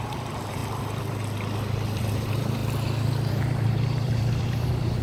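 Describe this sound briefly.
Strong wind blowing steadily, a continuous hiss of air and rustling dead leaves, over a steady low hum.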